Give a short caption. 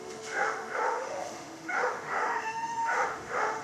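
Dog barking in quick runs of three to six barks.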